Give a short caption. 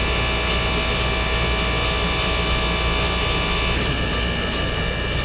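Hydraulic pump running steadily with a high whine and low hum while the press cylinder is worked through its hand control valve.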